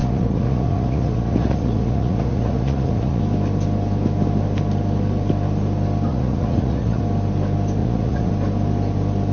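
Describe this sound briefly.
Steady electric hum of a marine aquarium's pumps, a low drone near 100 Hz with fainter higher tones above it, with scattered light clicks and ticks.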